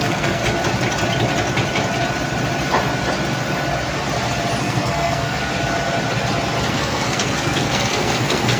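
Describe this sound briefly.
Gear grinding machine running, its wheel grinding the teeth of a steel gear: a steady machine noise with a fine crackling hiss and a few sharp clicks.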